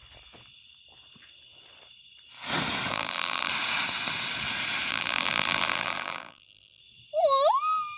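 A ground fountain firework spraying sparks with a loud, even hiss for about four seconds, starting about two and a half seconds in and cutting off. Near the end, a short high whoop that dips and then rises.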